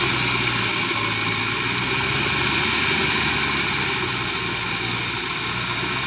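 Kubota farm tractor's diesel engine running steadily under load as it tills a flooded rice paddy.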